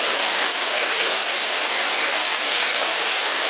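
Steady rain falling: an even, unbroken hiss of drops.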